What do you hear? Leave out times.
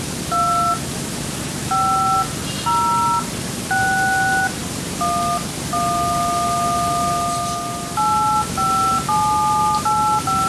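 Touch-tone keypad beeps from a mobile phone as a home phone number is keyed in.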